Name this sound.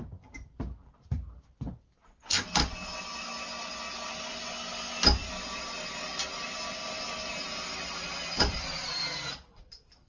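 cordless drill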